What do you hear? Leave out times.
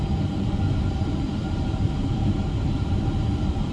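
Steady cabin noise of a Boeing 767-400ER on final approach, from its General Electric CF6-80C2 turbofans and the airflow over the airframe.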